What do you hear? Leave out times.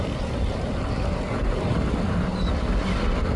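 Pursuit cabin cruiser's engines running at speed through rough water, with waves splashing and heavy wind on the microphone.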